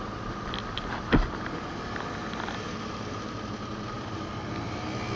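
Motorcycle engine running at low speed in slow city traffic, with the steady drone of the surrounding vehicles. There is one sharp knock about a second in and a short hiss near the end.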